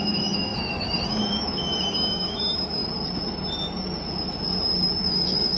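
Recovery truck's crane winch running with its engine going, giving a steady high-pitched whine and a second, lower squealing tone that wavers in pitch over a low mechanical rumble.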